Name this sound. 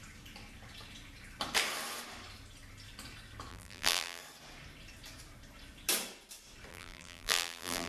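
bolts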